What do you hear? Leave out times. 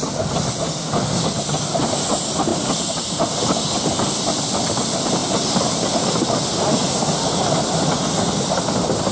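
Miniature 15-inch gauge steam locomotive pulling out with steam hissing.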